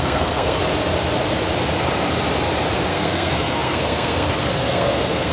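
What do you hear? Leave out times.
Steady rush of falling water, an indoor waterfall running without pause.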